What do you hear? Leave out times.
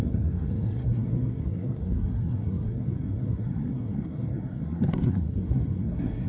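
Cabin noise inside a Boeing 737-900 rolling on the ground: a steady low rumble of its engines and wheels.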